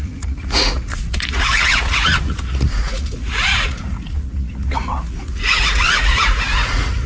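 Fishing reel whirring in about four short bursts as line is worked against a hooked sturgeon on a heavily bent rod.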